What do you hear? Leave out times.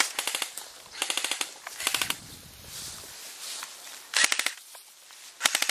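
Airsoft rifles firing repeated short full-auto bursts, each a quick, even rattle of shots.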